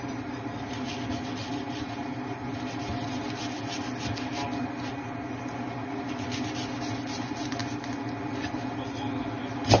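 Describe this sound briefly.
Kitchen knife chopping an onion on a cutting board.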